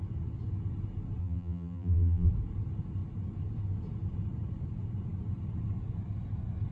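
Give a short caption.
Low, steady engine rumble heard from inside a pickup cab while a crane's lifting magnet hoists steel well casings out of the bed.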